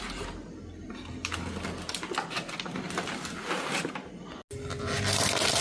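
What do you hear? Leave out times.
Aluminium foil crinkling and crackling in hands as a charred foil parcel of baked fish is unwrapped, in several irregular stretches with short pauses between.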